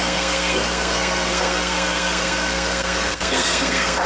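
Steady electrical mains hum under faint room noise, with a momentary dropout a little past three seconds in.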